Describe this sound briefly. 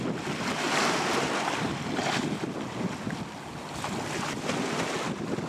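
Wind buffeting the microphone over the wash of choppy water, swelling and fading in gusts.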